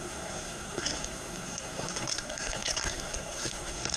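A run of irregular clicks and taps, starting about halfway through, from a small sheepshead dangling and flapping on the line as it is handled.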